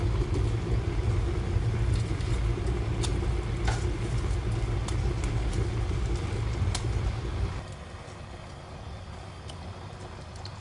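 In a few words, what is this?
frying meat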